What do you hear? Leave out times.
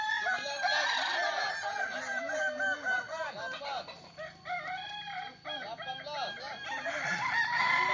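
Several Kukuak Balenggek roosters crowing at once, their long multi-syllable stepped crows overlapping almost without pause.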